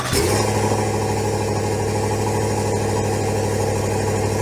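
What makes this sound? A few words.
pickup truck engine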